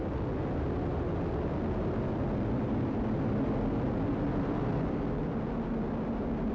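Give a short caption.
Atlas V rocket's RD-180 main engine and solid rocket boosters firing during liftoff and early ascent: a steady low rumble with no breaks.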